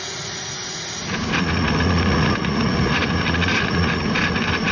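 Steady rumble and hiss of an A-10 Thunderbolt II's engines and airflow in flight, heard inside the cockpit. It comes in louder about a second in, after a faint low hum.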